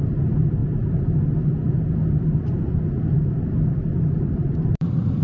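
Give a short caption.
Steady jet airliner cabin drone in flight: engine and airflow noise heard from inside the cabin, a deep even rumble.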